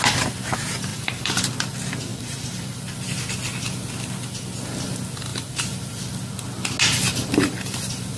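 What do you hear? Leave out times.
A sheet of origami paper being folded and creased by hand on a wooden table: irregular soft rustles and short crisp snaps of paper.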